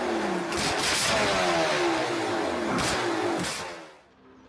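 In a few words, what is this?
car engine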